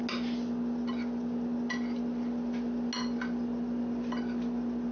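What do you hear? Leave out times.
Metal spoon clinking and scraping against a white bowl while mixing lentils with chopped tomato and chili, with a few sharp clinks spread through. A steady low hum runs underneath.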